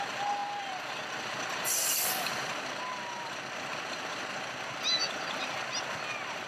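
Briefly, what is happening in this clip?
A fire engine running as it pulls up.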